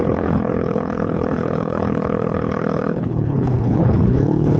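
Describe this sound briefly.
Motorcycle engine running under way at steady revs.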